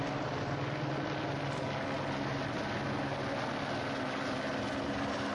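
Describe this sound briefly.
A loud, steady mechanical drone that holds without a break, with the character of an engine or rotor.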